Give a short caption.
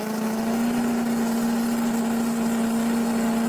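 Custom Suzuki Hayabusa drag bike's four-cylinder engine revs up and is held at steady high revs while the bike stays in place in a burnout.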